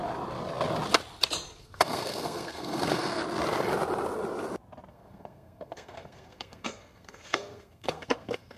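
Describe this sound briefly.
Skateboard wheels rolling on concrete in several short stretches, broken by sharp clacks of the board hitting the ground.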